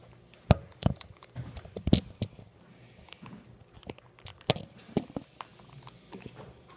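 Handling noise: irregular sharp knocks and clicks as the phone is moved about and set against a countertop and a plastic tub is handled. The loudest knocks come about half a second in and again around two seconds in.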